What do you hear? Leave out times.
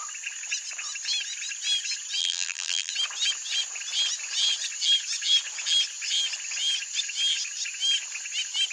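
Steady, high-pitched chorus of crickets and other insects in a wetland.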